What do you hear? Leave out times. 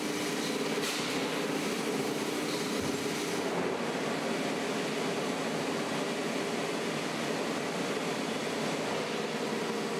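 Industrial machinery running with a steady mechanical din.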